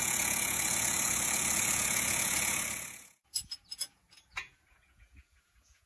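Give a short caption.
Freshly rebuilt Isuzu 4JJ four-cylinder diesel idling steadily with an even beat.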